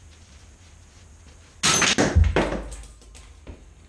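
A tightly compressed Cummins 4BT valve spring shoots out of a valve spring compressor a little under two seconds in: a sudden loud crack and a heavy thunk as it strikes a door, then a few smaller knocks trailing off.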